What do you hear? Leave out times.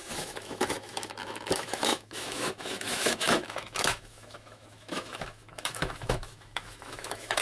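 Plastic blister tray and cardboard window box of a toy package being handled and slid apart.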